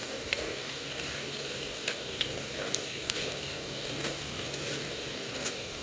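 Steady hiss of falling rain and hail, with irregular sharp ticks of drops and hailstones striking hard surfaces close by, several a second.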